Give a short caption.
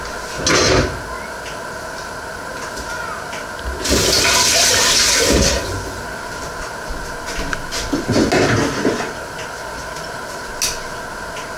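Scattered clinks and knocks of dishes and utensils being handled.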